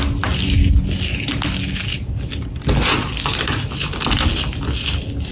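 Crisp, deep-fried golden onions being crushed by hand, giving an irregular run of dry crackling crunches. The onions have been fried well and cooled, which is what makes them crisp.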